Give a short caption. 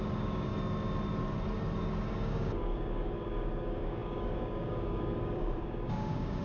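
Kubota M5-091 tractor's four-cylinder turbo diesel engine running steadily, heard from inside the cab as the tractor drives.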